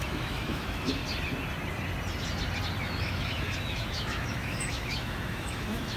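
A steady low rumble with faint bird chirps and the hoofbeats of a ridden horse moving on a sand arena.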